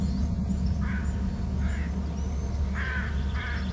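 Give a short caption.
Crows cawing repeatedly in short calls.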